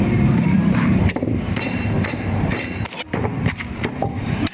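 Wooden pestle pounding a spice paste in a stone mortar, a run of repeated dull strokes as the garlic and paste are crushed.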